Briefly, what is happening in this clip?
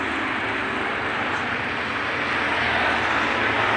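Steady road traffic noise of cars and motorcycles passing on a highway.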